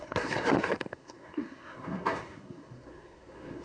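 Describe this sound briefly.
Handling noise from a hand touching and gripping the phone that is recording: rubbing and sharp knocks close to the microphone, in three bursts.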